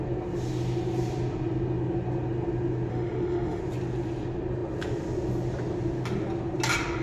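Motor-driven profile bending machine running with a steady hum as an aluminium profile is rolled between its rollers, with a few light clicks and one sharper click about seven seconds in.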